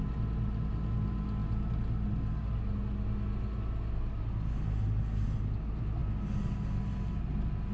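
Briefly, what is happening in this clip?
John Deere 6930 tractor's six-cylinder diesel engine running steadily at a constant speed.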